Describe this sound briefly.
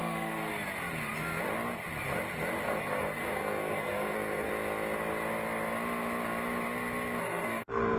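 Superstock speedway race car engine heard onboard at race pace, its pitch dropping and climbing again as it lifts off for the turns and accelerates out.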